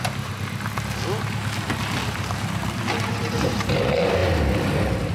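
A car engine idling steadily close by, with a brief louder swell about four seconds in.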